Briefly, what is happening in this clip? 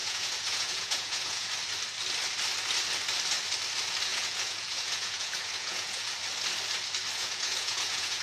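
Steady rain, an even hiss with many fine ticks through it.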